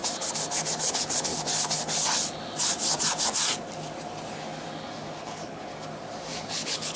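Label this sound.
shoe brush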